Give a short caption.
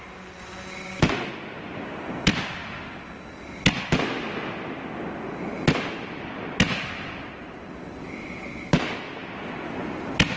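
Aerial canister firework shells going off one after another from mortars.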